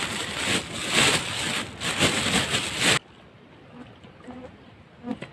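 Thin plastic bag rustling and crinkling as it is handled, for about three seconds, then cutting off suddenly; afterwards only a few faint ticks.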